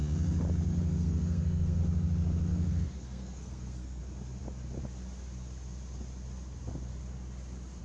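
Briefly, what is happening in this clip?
Small motorboat's engine running steadily with wind on the microphone and water slapping against the hull.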